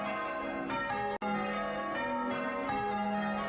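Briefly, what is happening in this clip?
A ring of six church bells, tenor 9 cwt in A♭, rung full circle on their wheels and heard close up in the bell chamber: loud, evenly spaced strikes one after another.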